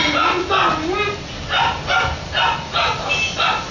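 A cocker spaniel puppy gives a quick series of short, high yips and barks, about two or three a second, with a person's voice mixed in.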